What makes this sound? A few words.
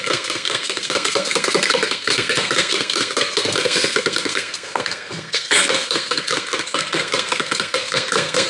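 mixing bowl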